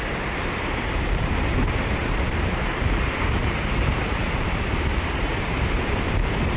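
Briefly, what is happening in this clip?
Gulf of Mexico surf washing steadily up the beach, with wind rumbling on the microphone.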